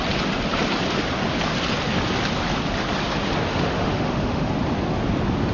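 Ocean surf washing in over shallow sand, a steady rushing with a heavy low rumble. Wind buffets the microphone.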